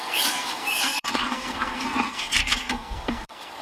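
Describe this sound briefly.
A wooden stick stirring and scraping dry salt around a large iron wok over a charcoal fire.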